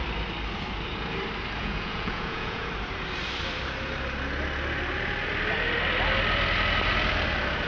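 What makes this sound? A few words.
engine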